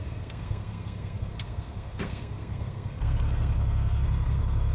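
Inline-six diesel of a 1971 Scania L-110 truck running under way, heard from inside the cab, with a few sharp cab clicks. About three seconds in there is a cut to a louder, deeper steady engine drone.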